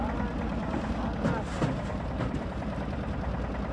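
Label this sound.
concrete mixer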